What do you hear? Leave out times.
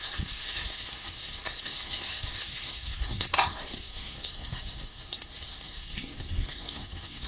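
Pieces of snakehead fish sizzling steadily as they fry in hot oil in a karahi, with a couple of sharp clinks of a metal spatula against the pan as the pieces are turned and lifted out.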